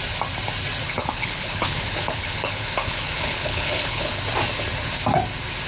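Thinly sliced onions sizzling in hot oil in a frying pan, with scattered clicks of a utensil stirring them and a couple of louder knocks about five seconds in.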